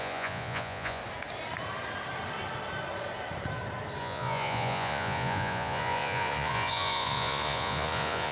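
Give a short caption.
A basketball game in a large gym: the ball bouncing on the hardwood court, with players' and spectators' voices echoing around the hall.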